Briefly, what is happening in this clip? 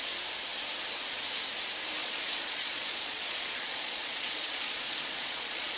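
Shower running.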